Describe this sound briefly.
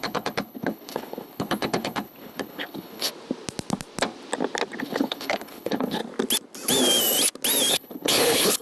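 Tools working the old wooden handle stub out of the eye of a rusty sledgehammer head. It starts with short bursts of rapid clattering.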